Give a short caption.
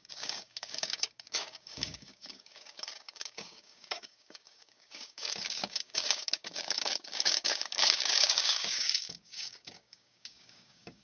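Wrapper of a sealed 2019-20 Upper Deck Stature hockey card pack being torn open and crumpled by gloved hands.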